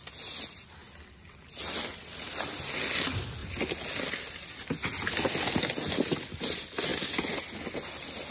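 Clear plastic bags and packaging rustling and crinkling as gloved hands dig through a dumpster full of trash, with many quick crackles. Quieter at first, busier from about two seconds in.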